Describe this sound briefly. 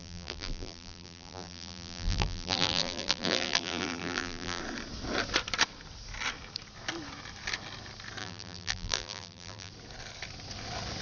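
Skateboard wheels rolling on asphalt, with several sharp wooden clacks of the tail popping and the board landing during ollies.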